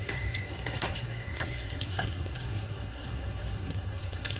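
Aloo bondas deep-frying in hot oil, a steady bubbling sizzle with scattered sharp pops and clicks as they are turned with a slotted ladle, over a low steady hum.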